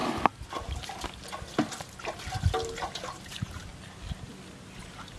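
People eating rice and chicken curry with their fingers: wet squishing of the gravy-soaked rice, lip smacks and slurps, a string of short sharp clicks and smacks with a louder wet burst just after the start.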